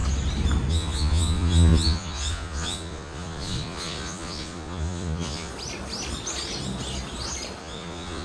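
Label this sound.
birds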